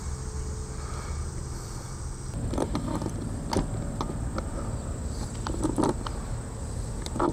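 Clicks and knocks of handling as locking pliers are clamped on the brass pipe fitting and the plastic RV city-water inlet is turned tight on its threads. The loudest is one sharp snap about four seconds in, over a low steady background hum.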